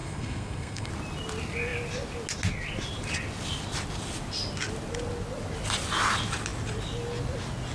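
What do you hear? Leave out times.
Small metal pump parts being handled on a rubber mat.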